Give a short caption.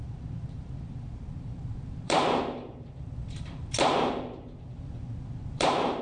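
Shots from .22 Walther GSP target pistols, heard from near the target.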